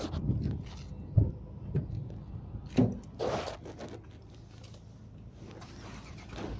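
Handling noise of a phone held against clothing: rustling of fabric and a few dull knocks, the sharpest about one and a half and three seconds in, as the person holding it moves about inside a car beside the door.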